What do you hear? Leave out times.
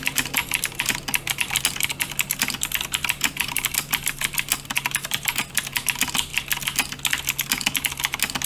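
Fast, continuous typing on an iKBC CD87 tenkeyless mechanical keyboard with Cherry MX Blue switches: a dense run of sharp key clicks.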